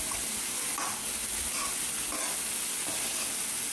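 Metal fork stirring chopped greens in an aluminium kadai, with a few sharper scrapes against the pan over a steady sizzle of the vegetables frying.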